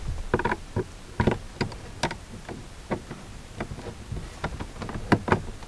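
Irregular clicks, taps and knocks of hands working at a solar charge controller and its wiring, over a low rumble.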